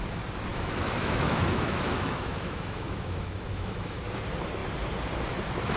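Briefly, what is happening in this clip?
Sea surf breaking and washing over rocks: a steady rushing of water.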